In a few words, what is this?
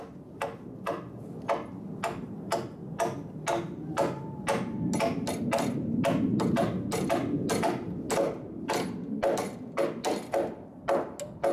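hammer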